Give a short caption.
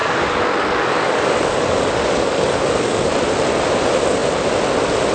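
Bixler RC plane's electric motor and pusher propeller running, picked up by the onboard camera along with wind rush.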